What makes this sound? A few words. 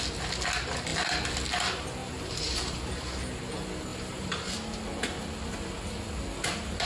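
kitchenware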